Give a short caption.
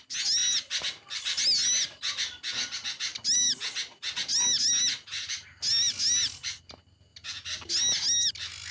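Bird-lure recording of small garden birds calling together: olive-backed sunbird, common iora, bar-winged prinia and sooty-headed bulbul. Dense, rapid, high chirping and twittering that never lets up.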